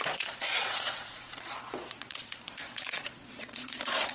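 Clear plastic packaging bags holding toy parts crinkling as they are handled, in irregular crackles that thin out in the middle and pick up again near the end.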